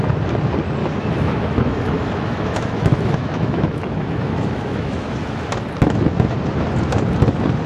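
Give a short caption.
Aerial fireworks show: a dense, continuous crackle of bursting shells with many sharp bangs throughout.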